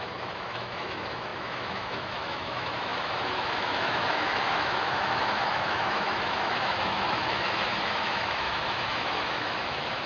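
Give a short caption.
Bachmann OO-gauge BR Standard Class 4MT tank model locomotive and its coaches running at speed on model track: a steady rolling hiss of wheels on rails, with no whine from the mechanism.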